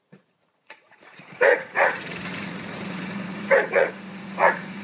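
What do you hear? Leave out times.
A Rhodesian Ridgeback barking repeatedly at a running Trojan petrol lawnmower, about eleven loud barks in quick clusters of two to four.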